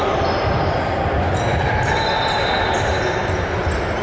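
Echoing gym hall ambience: basketballs bouncing on a hardwood court now and then, with short high squeaks scattered through.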